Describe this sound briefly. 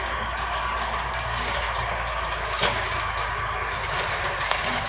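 Engine of a Bucyrus dragline running steadily under work.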